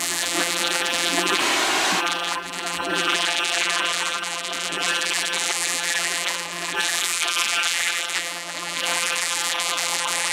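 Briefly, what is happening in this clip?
Union Pacific 844, a 4-8-4 steam locomotive, pulling out at low speed with its cylinder cocks open, blowing excess water out of the cylinders.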